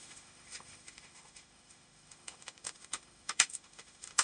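Plastic Blu-ray case and its paper cover insert being handled: scattered light clicks and taps, with a few sharper clicks in the second half.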